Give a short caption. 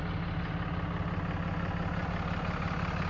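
Dodge Ram 5500's Cummins inline-six turbo-diesel idling steadily.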